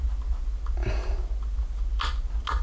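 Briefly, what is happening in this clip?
Small screwdriver turning a tiny screw into a scale-model trim piece: faint scattered clicks.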